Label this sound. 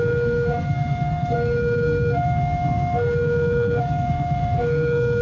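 crossing alarm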